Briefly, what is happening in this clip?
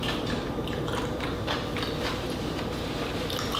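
A person chewing green-lipped mussel meat close to the microphone, with soft, irregular mouth clicks and smacks over a steady low hum.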